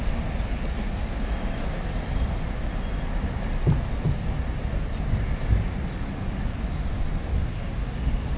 Middlewich, UK - Soundscape of Lockdown for World Listening Day
Recording from my garden just as lockdown is really easing, on World Listening Day using Rode microphones in ORTF configuration onto a Zoom F6 recorder. Weather conditions are light rain #wld2020 #worldisteningday